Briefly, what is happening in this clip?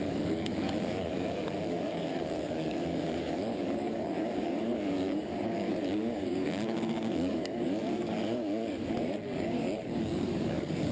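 Motocross race bike's engine revving hard through the gears at racing speed, its pitch climbing and dropping again and again, with other bikes of the pack running close by.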